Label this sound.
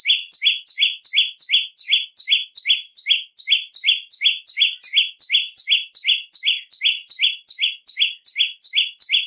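prinia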